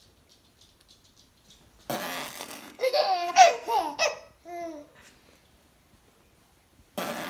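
A baby laughing in a string of short, high laughs, each set off by a brief breathy burst of noise about two seconds in; another breathy burst comes near the end.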